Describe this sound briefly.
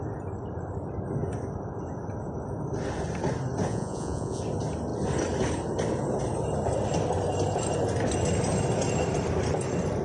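KTM-5M3 (71-605) tram pulling in and stopping at a stop, its wheels rumbling and clanking on the rails over street traffic, with a few sharp knocks.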